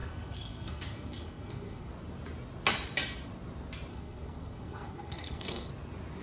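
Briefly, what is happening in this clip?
Scattered clinks and taps of spoons against bowls and plates while pani puris are cracked open and filled.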